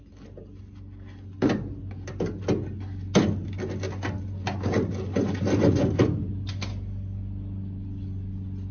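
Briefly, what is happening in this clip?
Angle grinder with a cutoff wheel cutting through the rusty sheet-steel inner wheel house of a 1968 Pontiac Firebird.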